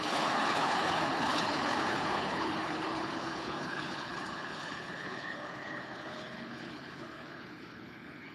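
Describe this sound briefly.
Loaded Volvo A25 articulated dump truck driving past on gravel.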